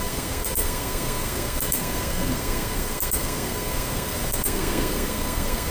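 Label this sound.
computer mouse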